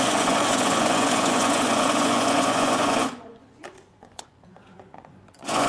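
Countertop food processor running loud and steady, chopping a thick mix of dried fruit and nuts into energy-ball paste. It stops about three seconds in, a few light clicks follow, and it starts again about two and a half seconds later.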